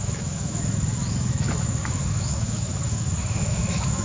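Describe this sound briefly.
A steady, high-pitched insect drone over a constant low rumble, with faint short chirps here and there.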